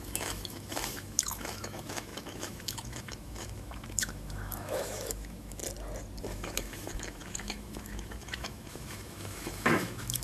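A person chewing food close to the microphone, with many scattered wet mouth clicks and crunches and a louder cluster of them near the end.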